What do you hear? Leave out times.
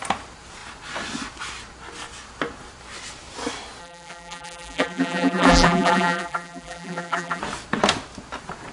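Plastic clicks, knocks and rattles from a reverse osmosis filter unit's housings and tubing being handled and repositioned.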